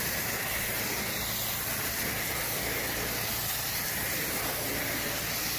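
Carpet-cleaning extraction wand spraying and vacuuming as it is pushed and pulled across a rug: a steady hiss of spray and suction over a steady low hum.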